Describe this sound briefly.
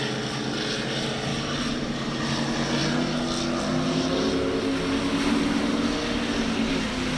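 Performance powerboat's engines running hard at speed through rough water, the engine note rising and falling as the throttle changes, over a steady rush of spray, water and wind.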